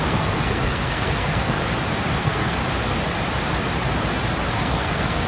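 Steady rushing of a mountain river.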